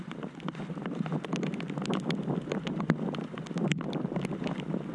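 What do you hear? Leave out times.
Wind buffeting the microphone over a dense patter and splash of water on a flooded, wet pavement, with many small irregular ticks.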